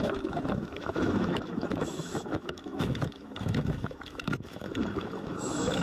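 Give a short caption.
Underwater sound of a diver breathing through a scuba regulator.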